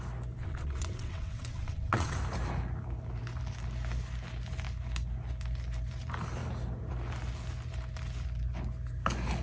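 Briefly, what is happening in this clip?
Soft, powdery dyed gym chalk squeezed and crumbled by hand in a bowl.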